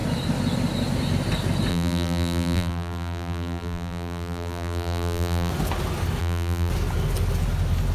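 Early Ford flathead V8 cars running at low speed, a steady deep engine rumble as the sedans roll slowly over a dirt street. The sound changes about two and a half seconds in, after which a second car's engine runs close by.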